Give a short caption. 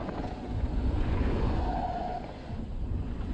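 Ibis Ripmo AF mountain bike rolling fast down dirt singletrack: continuous tyre noise on the dirt, rattle from the bike and wind on the microphone.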